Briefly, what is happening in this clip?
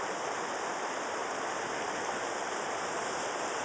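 A rocky creek rushing over stones in shallow white-water rapids: a steady, unbroken rush of water.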